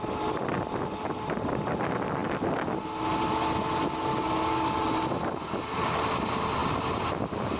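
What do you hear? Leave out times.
Digger derrick truck running with its Altec hydraulic boom being worked from the operator's seat.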